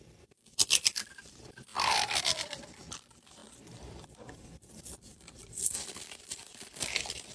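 Clear plastic wrap being picked at and peeled off a plastic toy capsule ball, crinkling and crackling. A few sharp clicks come about half a second in, followed by a louder tearing stretch, with smaller crackles after.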